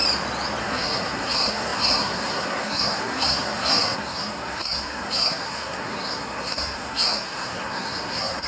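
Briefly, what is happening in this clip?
A bird chirping.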